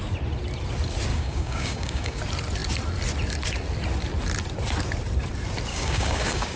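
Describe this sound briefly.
Creek water running over riffles as a steady low rumble with a faint hiss.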